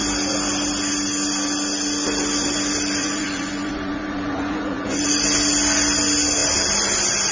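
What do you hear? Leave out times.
Robotic fiber laser welding.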